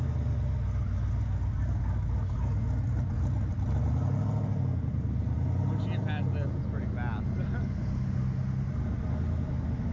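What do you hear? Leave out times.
Engine of a modified Jeep Wrangler running at low revs as it crawls over sandstone ledges, a steady low rumble that rises and falls a little.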